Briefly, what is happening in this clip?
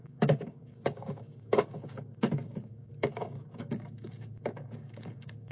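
Hard plastic clicking and knocking as food storage containers, a snap-down canister lid, small plastic drink bottles and a clear fridge bin are handled and set down.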